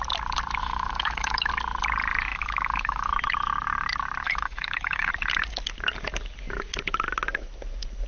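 Water sloshing and gurgling around a camera held at and just under the lake surface, with many small splashes and clicks; it dies away near the end.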